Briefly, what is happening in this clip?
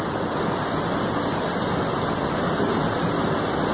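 A steady, even rushing noise with no distinct clicks or strokes in it.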